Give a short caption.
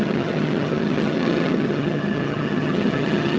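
Motorcycle engine running steadily as the bike is ridden, over a constant rush of road noise.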